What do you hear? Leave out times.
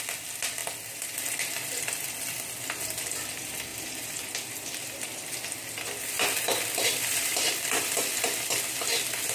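Chopped onion and green capsicum sizzling in hot oil in a metal kadai, stirred with a steel spoon that clicks and scrapes against the pan now and then.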